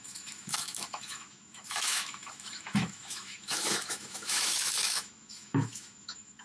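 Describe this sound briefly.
Clear plastic bag wrapped around a new toaster crinkling and rustling in irregular bursts as it is handled and pulled off.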